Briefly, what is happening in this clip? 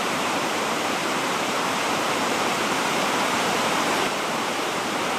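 Floodwater rushing over overflowing dam spillways.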